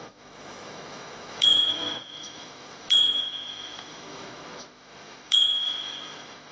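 A bell rung three times, the third after a longer gap, each a single high ring that fades within about a second. The chime signals that the config password is being shown.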